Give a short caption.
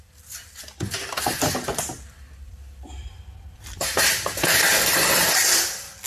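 Galvanized metal incubator trays scraping and clattering along their metal runners as they are pulled out, in several separate scraping pushes.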